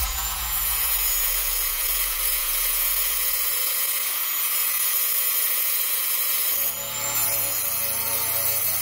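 Angle grinder with a 4.5-inch grinding disc grinding the cutting edge of a steel lawn mower blade: a steady hissing grind with a thin high tone running through it, brighter near the start and again about six and a half seconds in.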